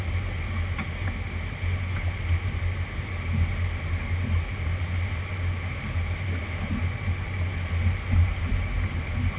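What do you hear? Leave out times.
Steady low wind rumble on the microphone of a camera on an open boat deck, out on a river.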